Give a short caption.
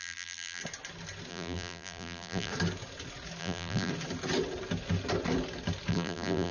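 Bicycle drivetrain turning in a workstand: the chain runs over the spinning rear cassette and through a Rotor hydraulic rear derailleur, with a rapid ratcheting click.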